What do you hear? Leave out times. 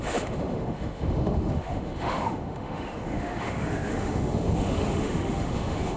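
Electric RC monster truck driving over loose gravel and sand, tyres scraping.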